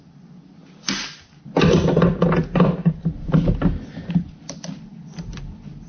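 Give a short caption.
Metal clinks and knocks as a pulley and nut are handled on a mower deck spindle and a cordless ratchet is fitted to the nut. The clicks come irregularly.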